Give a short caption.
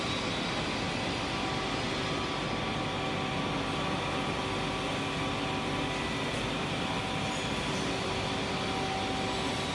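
Edda Spinner 1000s BN horizontal wrapper running as it winds air-bubble film around a furniture panel. It makes a steady machine noise with several faint steady tones.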